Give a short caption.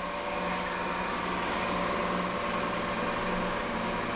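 Steady machine-shop machinery noise: a continuous mechanical hum with high, shrill squealing tones on top.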